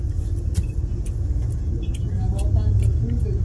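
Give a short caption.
Light, scattered clicks and ticks from poly irrigation pipe, fittings and pinch clamps being handled in wood mulch, over a steady low outdoor rumble.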